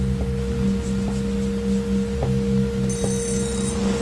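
Domestic cat purring close to the microphone, a low pulsing rumble, over a faint steady tone.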